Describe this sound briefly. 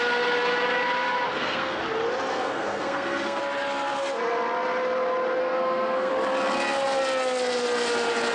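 Ford Cosworth DFV V8 of a 1979 Ligier JS11 Formula One car running at racing speed. Its high engine note climbs and drops sharply again and again as it changes gear and comes on and off the throttle through the corners.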